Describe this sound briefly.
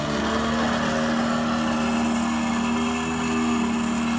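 Small engine of a walk-behind double-drum roller running steadily while compacting bare soil.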